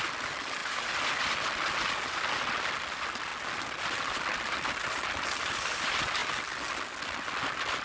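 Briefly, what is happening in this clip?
Steady rushing noise of an express train running at speed, heard from on board.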